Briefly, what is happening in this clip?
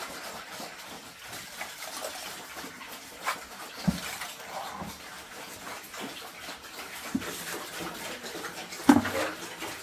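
Pigs eating wet slop from a concrete trough: a continuous feeding noise, with a few sharp knocks along the way.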